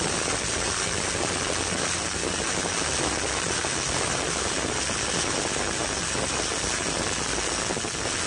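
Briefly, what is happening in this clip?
MIG welding arc on aluminium alloy plate, burning without a break as the first bead of a vertical fillet weld is laid: a continuous crackling hiss.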